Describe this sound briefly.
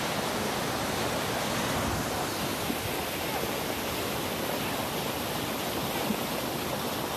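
Muddy flash-flood water rushing in a steady torrent.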